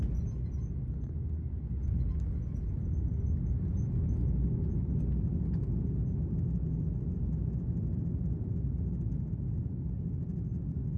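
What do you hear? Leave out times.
Airliner cabin noise during landing: the jet engines and airflow make a steady low rumble.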